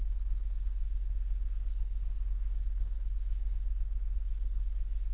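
A loud, steady, very low healing-frequency tone hums under a forest ambience recording. The ambience has an even hiss, and small birds chirp and trill high up through the first half.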